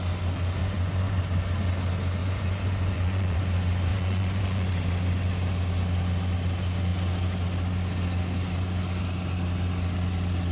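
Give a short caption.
Kubota rice combine harvester's diesel engine running steadily at working speed as it cuts rice, a constant low drone.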